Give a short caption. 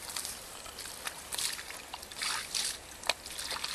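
Bare feet stepping through wet mud and shallow water among grass: faint, irregular squelches and small splashes.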